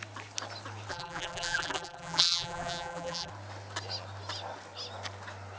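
A crowd of ducks and black-headed gulls at close range calling with many short, high cries, with one louder cry a little before halfway, over a steady low hum.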